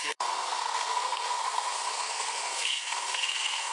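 Live-steam garden-railway locomotive hissing steadily with steam. From about three seconds in, short, higher hisses come and go on top of the steady hiss.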